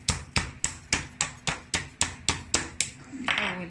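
Wooden meat mallet pounding a raw whole chicken on a plastic cutting board to tenderize the breast. It lands about a dozen quick, even blows, roughly four a second, which stop about three seconds in.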